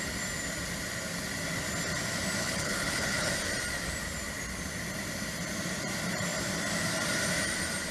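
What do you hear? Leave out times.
Swiwin 170B model jet turbine running, heard from the jet's onboard camera: a steady rushing noise under a high whine that rises and falls several times as the engine spools up and down.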